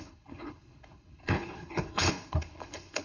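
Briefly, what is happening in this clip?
Cardboard packaging being handled: a scatter of sharp taps and knocks as a cardboard box insert holding a die-cast toy car is pulled out and turned.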